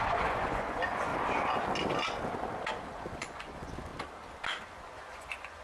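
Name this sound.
bang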